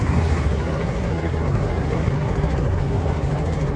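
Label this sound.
helicopter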